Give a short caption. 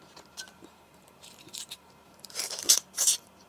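Close-miked eating of cooked blue crab: chewing, with scattered small clicks and crunches as the crab meat and shell are picked apart by hand.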